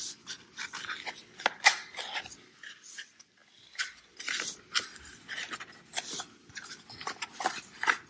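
Cardboard gift box and its packaging handled up close: a run of rustles, scrapes and light taps as the box is opened and the inner tray and contents are lifted out.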